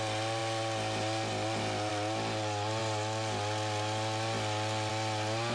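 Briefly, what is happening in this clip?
Two-stroke chainsaw with a long bar running at full throttle while making the felling cut through the base of a thick tree trunk.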